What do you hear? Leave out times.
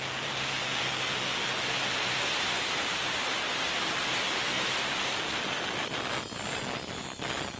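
Steel brush cutter blade being sharpened against an abrasive grinding disc driven by a running brush cutter engine: a loud, steady grinding over the engine's drone.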